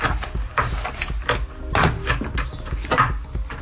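A few sharp knocks on a wooden cutting board as nuts are chopped into small pieces, the loudest about two seconds in.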